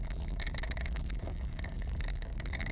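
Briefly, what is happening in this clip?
Heavy wind buffeting on the microphone mixed with the rumble of wheels rolling over road and paving while cycling with a child trailer in tow.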